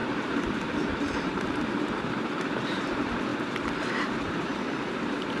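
Steady background hum and hiss, with a few faint clicks from the crochet chain and metal key ring being handled.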